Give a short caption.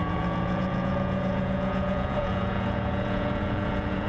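BMW E92 M3's 4.0-litre V8 engine pulling hard under full throttle, heard from inside the cabin, its note climbing slowly and steadily as the car accelerates.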